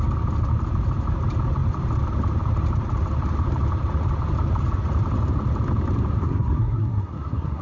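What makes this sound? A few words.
aircraft engine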